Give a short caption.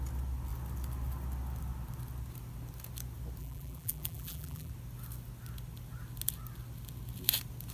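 Fingers handling a dried butterfly on a styrofoam board: faint, scattered clicks and scratches.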